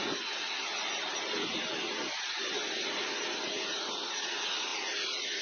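Wire wheel on a bench grinder running against a steel breaker bar, a steady harsh scratching hiss as it scrubs off surface rust.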